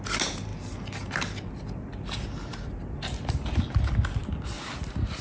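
Packaging being handled during an unboxing: scattered clicks and rustles of cardboard and paper, with a few low thumps about four seconds in.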